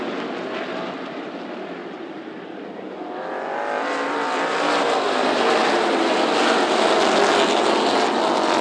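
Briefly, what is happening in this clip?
Pack of NASCAR K&N Pro Series stock cars' V8 engines at race speed.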